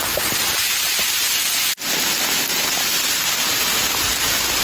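Steady rain falling through the woods, pattering on leaves and leaf litter, with a few single drops ticking close by. The sound breaks off for an instant about two seconds in.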